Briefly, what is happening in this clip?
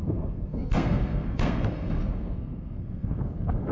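Aerial firework shells bursting overhead.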